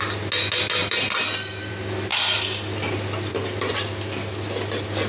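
Slotted metal spatula scraping and clinking against the side and bottom of a metal cooking pot as the ingredients are stirred: a run of quick scrapes and knocks, one louder scrape about two seconds in.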